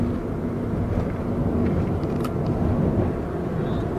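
Steady rumble of a road vehicle's engine and tyres, heard from inside the moving vehicle.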